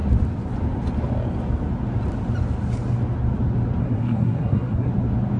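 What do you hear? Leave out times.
Steady road and engine noise inside a moving car's cabin, a continuous low hum.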